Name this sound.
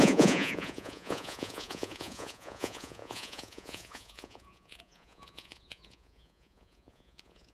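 gunfire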